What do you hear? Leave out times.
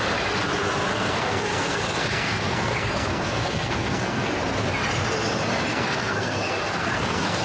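Double-stack intermodal freight train's well cars rolling past: a steady rumble of steel wheels on rail, with scattered clicks of the wheels over rail joints.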